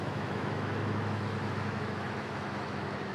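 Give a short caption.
Diesel engines of Scania semi-truck tractor units driving past one after another. The first swells loudly as it accelerates past, and its engine note and a high whistle fall away as it goes.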